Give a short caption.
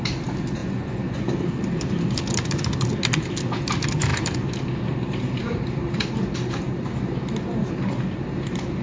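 Typing on a computer keyboard.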